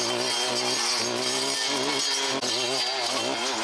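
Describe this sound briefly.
Petrol strimmer running as it cuts thick bramble stems, its engine pitch wavering up and down under the changing load.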